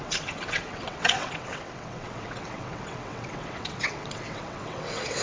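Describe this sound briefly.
Close-miked mukbang eating sounds: chewing a fried shrimp cutlet, with scattered mouth clicks and a few short slurps.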